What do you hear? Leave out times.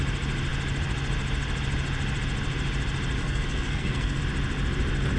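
Small helicopter in flight, heard from inside the cabin with the doors off: steady rotor and engine drone mixed with rushing wind through the open doorway.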